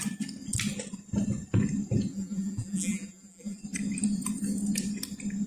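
A person chewing chocolate cake with the mouth, with a few sharp smacking clicks, over a steady low hum.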